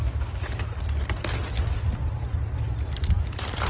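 Cauliflower stalks and leaves being broken as a head is harvested by hand, with three sharp snaps, the last near the end, over a steady low rumble.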